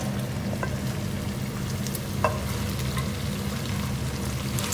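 Seafood sizzling in hot olive oil as razor clams, cockles, squid and prawns are scraped off a chopping board into a pot of frying bacon and prawn heads, with a few sharp clicks of a wooden spatula against the board. A steady low hum runs underneath.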